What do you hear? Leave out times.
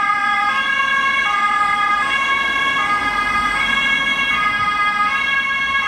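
German ambulance two-tone siren (Martinshorn) alternating quickly between a high and a low tone as the ambulance drives past. The pitch of both tones drops slightly as it passes.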